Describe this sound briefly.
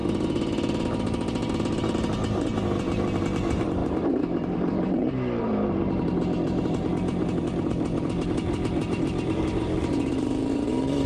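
A 1979 Yamaha IT 250 dirt bike's two-stroke single-cylinder engine being ridden, its pitch rising and falling again and again as the throttle opens and closes, with several sharp revs.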